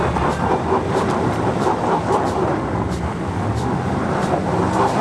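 2021 Chevy Tahoe Z71 engine running steadily under load as it pushes up a steep rocky slope, with tyres working on loose gravel. It has open differentials and no locker, so a wheel loses traction and the SUV gets stuck.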